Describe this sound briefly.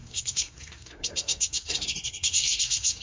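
Small songbirds in an aviary.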